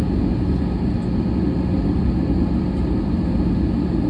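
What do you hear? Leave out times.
Cabin noise inside an Airbus A320-214 in flight: the steady roar of its CFM56 engines and the airflow over the fuselage, with a constant low hum.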